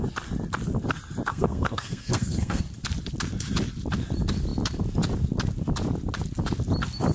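A runner's footsteps striking a wet road in a quick, even rhythm, picked up by a handheld phone that jostles with each stride.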